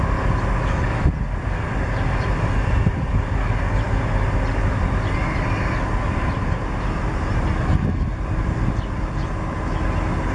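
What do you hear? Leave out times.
Steady low background rumble with no clear bird call standing out.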